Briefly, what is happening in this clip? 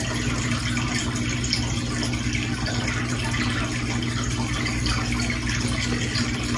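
Aquarium water trickling and splashing steadily, as from a running filter whose tank is low on water, over a low steady hum.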